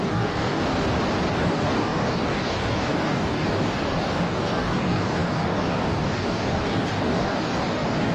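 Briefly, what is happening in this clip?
Loud, steady noise of industrial machinery running, with a low hum underneath.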